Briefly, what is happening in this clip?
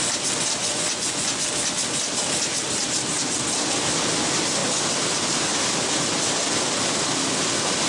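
Sheetfed offset printing press and its sheet-handling machinery running at speed: a loud, steady mechanical clatter with fast, even ticking.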